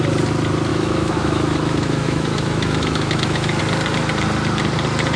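High-street ambience: a vehicle's engine running at a steady idle nearby, with voices of passers-by and scattered light clicks.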